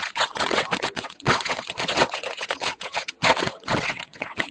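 A 2012 Topps Mini baseball card pack being opened by hand: the wrapper crinkles and tears in a dense run of rustling and crackling.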